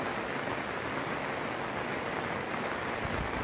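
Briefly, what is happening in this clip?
Heavy rain pouring down steadily, a dense even hiss without a break.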